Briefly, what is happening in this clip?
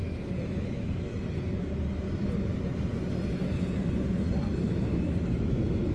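Double-stack intermodal freight train rolling past at close range.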